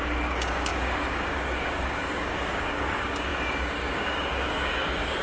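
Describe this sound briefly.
Jet engines of a taxiing DC-9-family airliner running steadily at low power.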